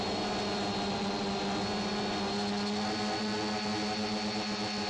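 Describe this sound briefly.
Small camera drone's electric motors and propellers buzzing loudly close to the microphone: a steady hum whose pitch shifts a little now and then as it hovers and drifts.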